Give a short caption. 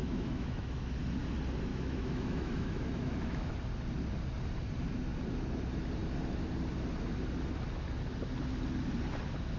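Light aircraft's engine and propeller droning steadily, heard from inside the cabin, with wind noise over it.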